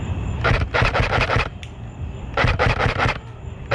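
Airsoft gun firing three quick strings of sharp shots: about eight in the first second, five more in the middle, and two near the end.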